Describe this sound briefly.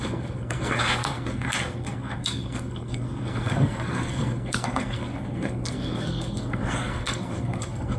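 Close-up crunching and chewing of nacho tortilla chips.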